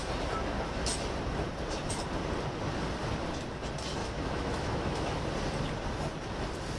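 Cabin running noise of a KTR 8000 series diesel railcar: a steady rumble of wheels and engine, with occasional irregular clicks as the wheels pass over rail joints and points.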